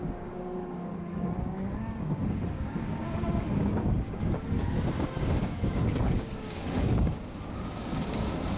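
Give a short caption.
Caterpillar 926M wheel loader's diesel engine working hard as its snow plow pushes heavy wet snow, the engine note rising and falling with the throttle over a constant grinding noise.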